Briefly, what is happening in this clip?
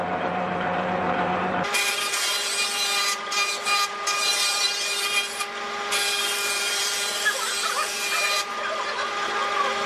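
Combination jointer-planer running, its cutterhead planing a rough wooden board: a steady machine whine with the rasp of the knives cutting wood. The sound shifts abruptly several times.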